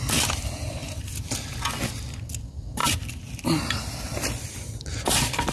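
Garden shovel scraping into loose soil and tipping it into a small hole: three louder scoops about two and a half seconds apart, with lighter scrapes between.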